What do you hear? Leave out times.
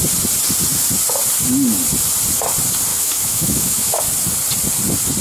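Beef slices sizzling on an electric indoor grill plate: a steady frying hiss with a few short crackles.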